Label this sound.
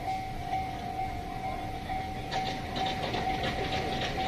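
train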